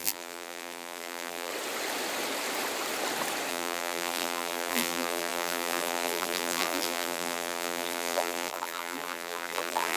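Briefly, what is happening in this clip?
Shallow river water running and babbling steadily around people wading, with small splashes as they feel along the bottom with their hands for fish.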